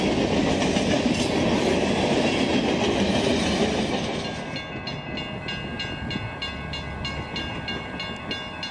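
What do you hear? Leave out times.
Freight cars rolling past at close range: steady wheel and rail noise.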